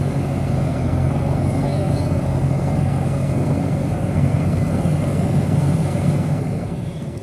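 Diesel engines of JCB 3DX backhoe loaders running steadily under work, a continuous low engine hum that eases a little near the end.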